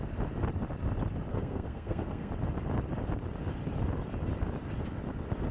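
Noise of a moving vehicle: a steady low rumble with wind buffeting the microphone.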